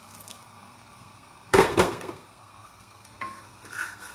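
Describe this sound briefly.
Water being poured into a wok of vegetable curry.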